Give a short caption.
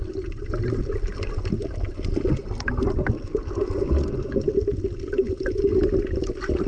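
Water gurgling and sloshing, with a steady low rumble underneath and occasional brief splashes.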